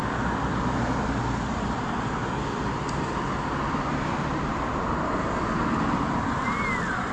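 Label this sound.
road traffic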